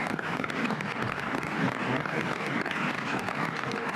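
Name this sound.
audience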